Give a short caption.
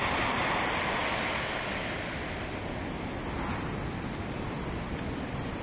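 Ocean surf breaking on a beach: a continuous, even rush of noise.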